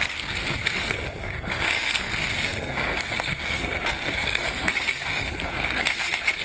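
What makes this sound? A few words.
water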